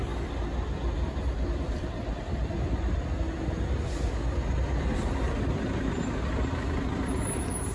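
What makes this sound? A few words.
bus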